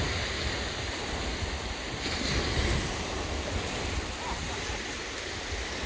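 Wind buffeting the microphone in uneven low rumbles over a steady wash of surf.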